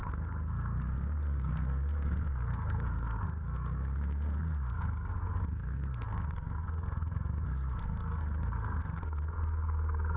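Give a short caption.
Off-road motorcycle engine running at low, steady revs, heard from on the bike, with scattered knocks and rattles as it crosses loose rock.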